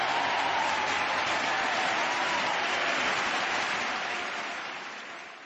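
Crowd applause, dense steady clapping that fades out over the last couple of seconds.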